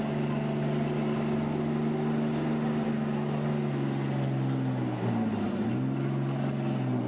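Diesel pickup truck engine running hard at high revs, pulling a weight-transfer sled. About halfway through and again near the end the engine pitch dips briefly and climbs back as it bogs under the load.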